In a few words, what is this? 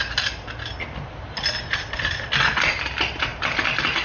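keys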